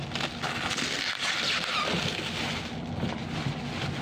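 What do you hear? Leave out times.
Clear plastic wrapping crinkling and rustling as a plastic spin-mop bucket is pulled out of its packaging and handled, with small knocks of plastic.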